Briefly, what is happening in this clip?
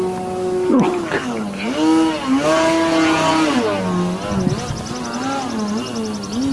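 A radio-controlled Slick 540 aerobatic plane's motor and propeller running overhead: a steady droning tone whose pitch drops and climbs back several times as the throttle is cut and opened through manoeuvres.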